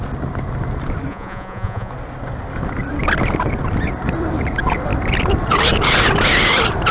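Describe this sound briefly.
Wind buffeting a handheld camera's microphone on a moving bike.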